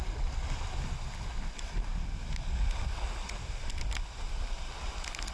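Rushing, splashing water of a river tube ride heard close on the camera's microphone: a steady low rumble with a few sharp clicks.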